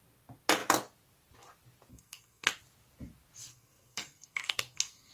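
Pens on a sheet of paper: a few short, sharp scratches and taps, the loudest pair about a second in and a quick cluster near the end, as a word is underlined with a pen.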